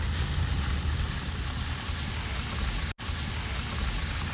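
Car driving, with wind and road noise coming in through the open side window: a steady hiss over a deep, unsteady rumble. The sound drops out for an instant about three seconds in.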